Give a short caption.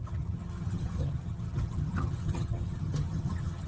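Bar Crusher boat running at speed across the lake: wind buffeting the microphone over engine and water noise.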